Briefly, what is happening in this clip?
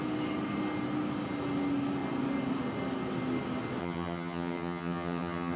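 Jet engines of a taxiing Boeing 727 airliner.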